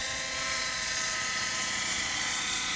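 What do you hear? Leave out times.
X-Cell 90 model helicopter in flight: its two-stroke glow engine and rotors make a steady high whine overhead.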